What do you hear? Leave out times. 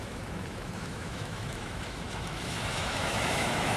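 Heavy rain falling on flooded pavement, a steady rushing hiss with wind buffeting the microphone.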